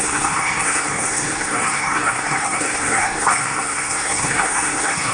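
Chicken pieces cooking in oil in a steel pot, giving a steady soft sizzle, with one brief tap about three and a half seconds in.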